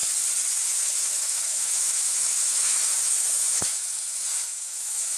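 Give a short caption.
Chicken mince with onions and green chillies sizzling steadily in a metal wok as a spatula stirs and scrapes it, being sautéed a few minutes more.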